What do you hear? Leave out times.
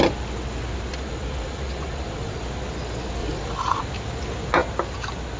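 Short hisses of an aerosol can of PB Blaster penetrating oil sprayed through its straw into the spark plug wells, soaking the threads of stuck two-piece spark plugs. Several sharp clicks come in between.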